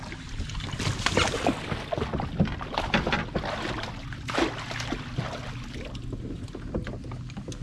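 Irregular knocking, rattling and scraping on a fishing kayak, a busy run of clatter lasting about eight seconds over a low steady rumble.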